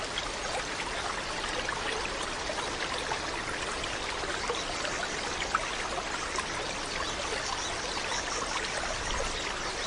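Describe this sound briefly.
Nature ambience.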